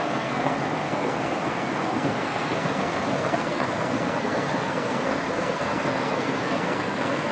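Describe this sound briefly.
Mountain stream rushing over and between mossy boulders in small cascades.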